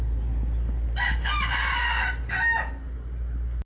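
A rooster crowing once, a call of about a second starting about a second in, followed by a shorter call, over a steady low rumble that cuts off abruptly near the end.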